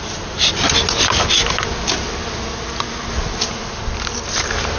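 Honeybees buzzing steadily around a hive entrance. A quick cluster of sharp clicks and rustles comes about a second in.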